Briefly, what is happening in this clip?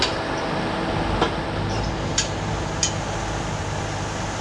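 Bobcat E26 mini excavator's diesel engine running steadily under work.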